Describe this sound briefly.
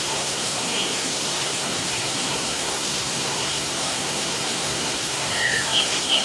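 Steady hiss of running creek water.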